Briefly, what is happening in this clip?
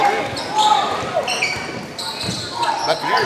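A basketball dribbled on a hardwood gym floor during live play.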